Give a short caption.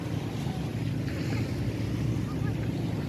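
Steady wind noise buffeting the microphone, over small waves washing onto a sand beach.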